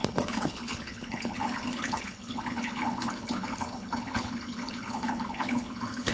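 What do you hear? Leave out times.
Kitchen faucet running in a thin stream, water splashing onto a plate and over a bathing sun conure.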